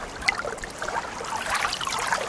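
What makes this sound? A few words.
water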